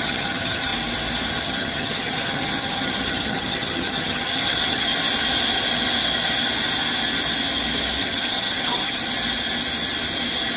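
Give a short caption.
Sawmill band saw running and ripping a mahogany slab as it is pushed through by hand.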